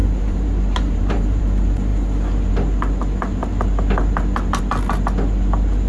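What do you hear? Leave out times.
A fork pricking thin rolled potato dough on a board.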